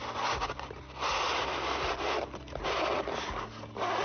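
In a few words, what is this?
styrofoam packaging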